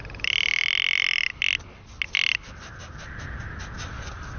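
Rock ptarmigan calling: a brief note, then one long call of about a second, followed by three short calls.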